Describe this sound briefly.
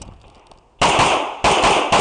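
Semi-automatic pistol fired in rapid strings of shots, two to several in quick succession.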